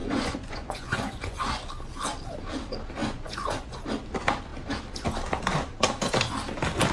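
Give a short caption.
Carbonated ice sticks being bitten and chewed, a continuous run of crisp, irregular crunches and crackles.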